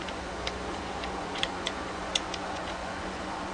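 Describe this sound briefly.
Scattered faint clicks and taps of small plastic parts being handled and fitted into the blue plastic housing of a 1980s Radio Shack Robotic Banker toy.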